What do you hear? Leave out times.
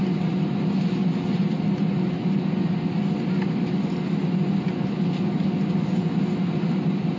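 Steady low cabin drone of an Airbus A320-232 taxiing on the ground, its IAE V2500 engines at idle thrust, heard inside the passenger cabin.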